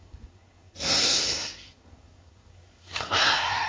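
A man sighing twice, deep breaths out about a second in and again about three seconds in, with near silence between.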